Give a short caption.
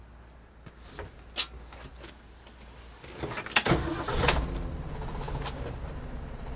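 Keys clicking in the ignition.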